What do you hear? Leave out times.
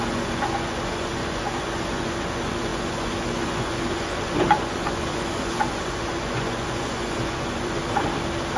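Construction machinery running steadily: an even engine hum under a constant hiss, with a few light knocks.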